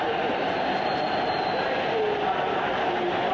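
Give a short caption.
Continuous, loud babble of several men's voices talking over one another.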